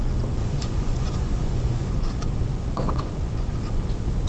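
A few faint, sharp clicks spaced a second or more apart as small insulating pads are handled against a switch-mode power supply's circuit board.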